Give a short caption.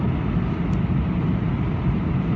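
Steady low rumble of air conditioning inside the cabin of an Airbus A318 parked at the stand.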